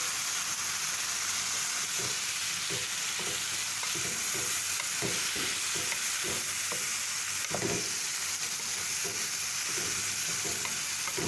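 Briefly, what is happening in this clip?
Sliced bitter gourd with tomato and egg sizzling steadily in a stainless steel pan, stirred with a wooden spatula whose strokes scrape and knock against the pan at irregular moments.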